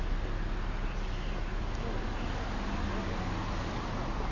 Lively corner of Raglan and Cope St, recorded with Zoom pro mic
New South Wales, Australia, 10 July, 22:20